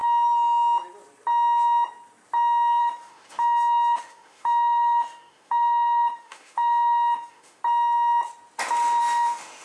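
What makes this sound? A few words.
level crossing alarm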